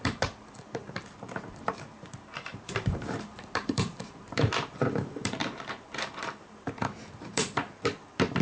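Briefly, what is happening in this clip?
Plastic K'nex rods and connectors clicking and knocking as they are handled, snapped together and set down on a wooden tabletop: irregular sharp clicks and light knocks.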